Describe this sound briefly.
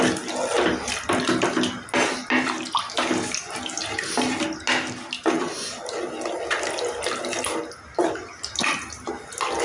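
Wooden spoon stirring water and masala in an aluminium pressure cooker: the liquid sloshes and swirls.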